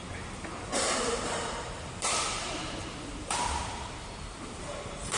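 Badminton rally: four sharp racket strikes on the shuttlecock, a second or two apart, each ringing on in the echo of a metal-walled hall.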